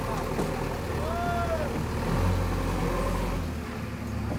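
JCB 3DX backhoe loader's diesel engine running under load as the machine moves over loose dirt. The engine note steps up a little over two seconds in.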